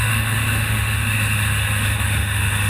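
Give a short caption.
A vehicle engine running loud and steady at an almost constant pitch, with only slight drifts in its higher tones and no sharp revs, as heard from a camera riding on the vehicle.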